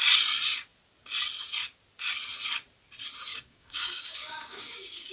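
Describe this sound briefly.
A small square pad rubbed back and forth over a sheet of paper in about six short scraping strokes, picking up loose gold gilding flakes.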